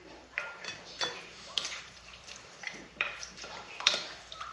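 Wooden spoon tapping and clinking against a glass mixing bowl as fish fillets are stirred into a liquid marinade: a string of light, irregular clicks, some with a short ring.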